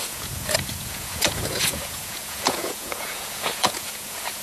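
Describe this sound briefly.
A spade chopping into the turf of a rabbit warren.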